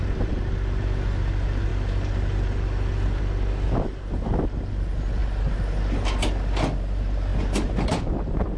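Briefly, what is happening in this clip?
Diesel engines of a dump truck and a LeeBoy 8515B asphalt paver running steadily while the truck tips asphalt into the paver.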